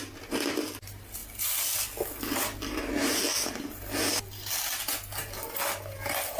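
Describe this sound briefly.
Close-miked crunching of shaved ice and freezer frost being bitten and chewed, a dense, irregular crackle. A metal spoon scrapes and clinks against a plastic container between bites. The crunching is broken by a few abrupt cuts.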